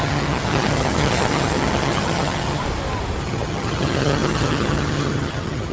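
Ocean surf breaking and washing up the sand, a steady rushing wash, with wind noise on the microphone.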